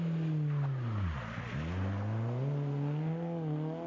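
Rally car's engine (a Peugeot 205) dropping steeply in pitch as it lifts off and slows into a tight bend, with a short scrub of tyres at the slowest point, then climbing again as it accelerates out of the corner.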